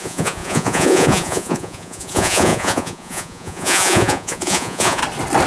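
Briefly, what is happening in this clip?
Irregular knocks and clatter from a collapsed aluminium telescopic step ladder being handled and tilted, its folded rungs and plastic end caps knocking together.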